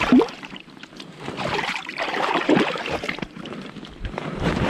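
Hands being rinsed in the water of an ice-fishing hole: irregular splashing and trickling.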